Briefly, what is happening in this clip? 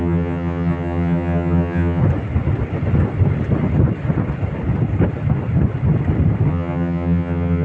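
Steady rumble and rush of wind and vehicle noise, picked up while moving along a road at riding speed.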